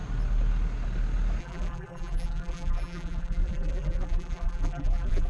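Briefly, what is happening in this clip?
Mazda T4000 tipper truck's engine running steadily, heard from inside the cab as the truck drives slowly over a rough dirt track, with scattered knocks and rattles from the cab and body.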